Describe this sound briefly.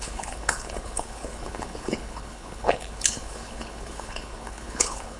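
Close-miked eating of soy-garlic glazed fried chicken: irregular crisp crunches and chewing as pieces are bitten off the bone and chewed, a scattered string of sharp crackles throughout.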